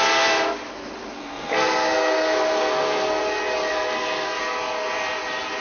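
Diesel locomotive air horn blowing a chord as a freight train passes close by. The first blast breaks off just under half a second in, and a second long blast starts about a second later and holds. The locomotives' engines and the rolling wheels run underneath.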